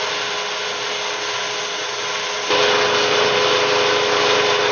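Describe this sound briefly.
Milling machine cutting a solid 6061 aluminum billet with an end mill.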